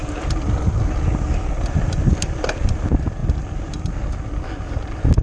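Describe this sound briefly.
Wind buffeting an action camera's microphone while a mountain bike rattles and jolts over cobblestone paving.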